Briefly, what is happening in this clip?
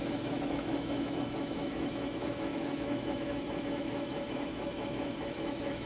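South Bend Turnado engine lathe running with its spindle turning: a steady mechanical hum from the motor and headstock gearing, with no cutting.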